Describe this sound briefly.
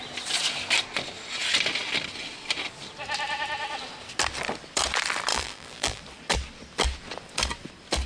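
A farm animal bleating several times.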